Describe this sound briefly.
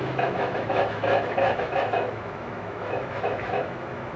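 Santol fruit being grated on a stainless steel box grater.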